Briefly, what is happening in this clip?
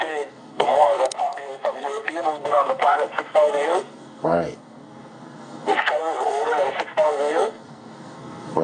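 A person talking in phrases with short pauses, the voice thin and narrow-band like speech over a radio or phone line.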